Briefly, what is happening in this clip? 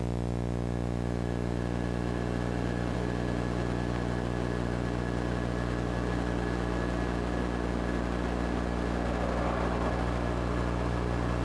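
Steady droning hum made of many stacked tones, unchanging throughout.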